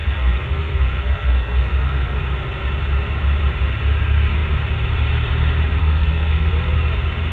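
Steady low rumble of road traffic, with no sudden events standing out.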